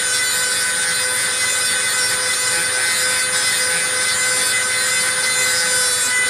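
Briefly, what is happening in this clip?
Dremel rotary tool running at high speed with a small grinding stone bit against a metal ring held in pliers: a steady high whine over a gritty grinding hiss.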